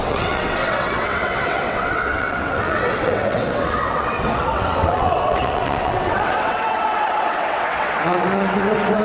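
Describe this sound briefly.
Futsal ball being kicked and bouncing on a sports hall floor, with overlapping voices of players and spectators carrying through the hall.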